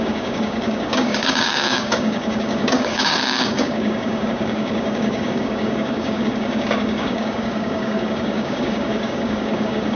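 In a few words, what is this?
welder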